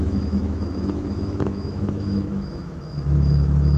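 A cricket chirping steadily in the background, an evenly pulsed high trill, over a low hum that swells about three seconds in.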